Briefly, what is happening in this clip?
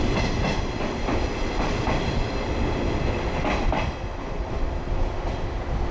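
Shinano Railway 115-series electric train running past on the near track.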